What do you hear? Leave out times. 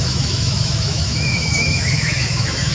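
Forest ambience: a steady high insect drone over a low rumble.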